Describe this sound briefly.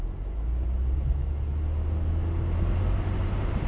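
A car driving, with steady low road rumble and wind noise on the microphone.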